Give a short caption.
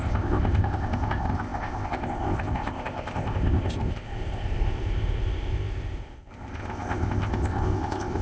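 Diesel engines of a mini bulldozer and a dump truck running steadily while working soil.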